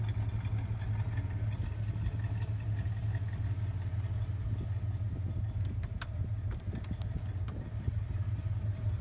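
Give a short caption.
1965 Pontiac GTO's 389 V8 idling steadily.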